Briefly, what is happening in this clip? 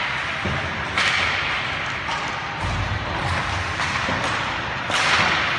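Ice hockey play close to the boards: several sharp clacks and thuds of sticks, puck and bodies against the boards and glass, over a steady scrape of skates on the ice.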